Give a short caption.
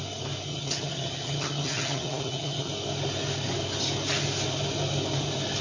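Knife cutting carp flesh on a granite countertop, with scattered light clicks of the blade and fish pieces against the stone, over a steady low hum.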